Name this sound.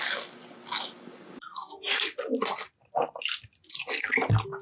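eating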